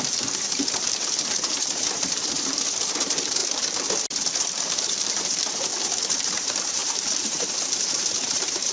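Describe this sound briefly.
Steady hiss of the tuna boat's water sprayers jetting spray onto the sea surface beside the hull. The sound holds at an even level throughout.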